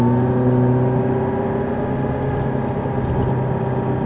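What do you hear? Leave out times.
Kawasaki H2 SX SE's supercharged inline-four running through an Akrapovic exhaust while riding, heard from the bike itself.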